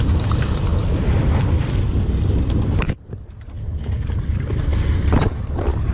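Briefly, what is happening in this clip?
Steady low rumble of a sportfishing boat under way, its engine and the wind on the microphone, with scattered clicks and knocks.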